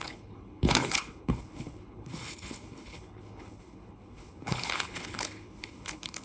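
Foil wrappers of Panini Prizm baseball card packs crinkling as they are handled and laid on a table, in several short bursts with quieter gaps between.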